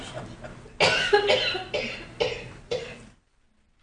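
A person coughing several times, starting about a second in, with faint voices before; the sound then cuts out to silence shortly before the end.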